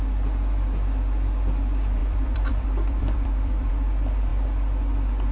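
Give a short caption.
A few sharp, isolated plastic and metal clicks from a washing-machine motor's carbon-brush holders being handled and clipped back in, over a steady low background hum.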